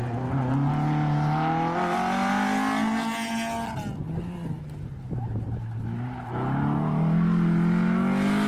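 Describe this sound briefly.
Rally cars coming past one after another at full throttle, among them a Mk1 VW Golf and a Mk2 Ford Escort. Each engine climbs in pitch, drops sharply at each gear change, and climbs again.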